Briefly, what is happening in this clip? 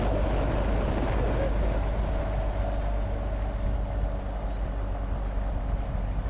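A vehicle running along a road.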